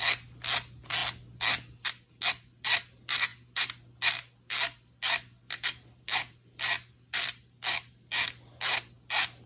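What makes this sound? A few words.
ratchet wrench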